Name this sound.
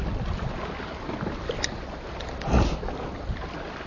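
water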